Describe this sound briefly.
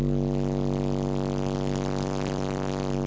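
Car audio system with two 10-inch Sundown Audio Team NEO subwoofers on a Dynamic Audio DA-7000.1 amplifier playing a loud, steady, held low bass note.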